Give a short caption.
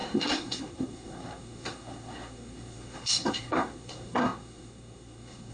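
Wooden drumsticks knocking together in short, sharp clicks.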